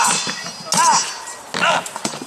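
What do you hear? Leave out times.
Staged sword fight.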